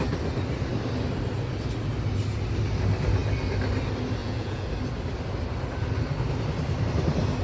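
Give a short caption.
Double-stack intermodal container well cars of a freight train rolling past, with the steady noise of steel wheels on rail that swells and eases in loudness.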